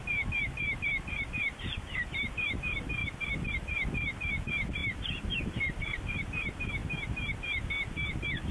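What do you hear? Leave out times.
Falcon calling at the nest.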